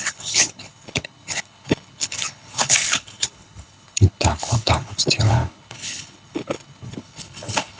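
Tarot cards being slid across and set down on a flat surface as they are laid out in a row: a string of soft, short swishes and rubs, quiet throughout.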